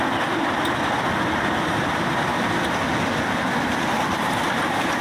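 Steady rumbling noise of a ride-on miniature railway train running along its track, heard from aboard.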